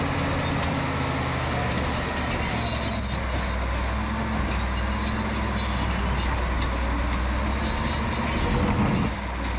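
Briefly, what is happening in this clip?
Caterpillar D7G crawler dozer's six-cylinder diesel engine running hard under load as the blade pushes rock, its pitch rising and falling as the load changes.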